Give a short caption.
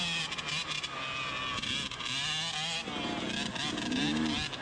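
KTM dirt bike engine heard from the rider's seat, its pitch rising and falling again and again as the throttle is opened and eased off, over wind and tyre noise on the gravel trail.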